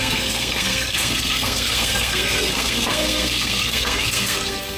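Spinach fritters (gota) deep-frying in a pan of hot oil: a steady sizzling hiss.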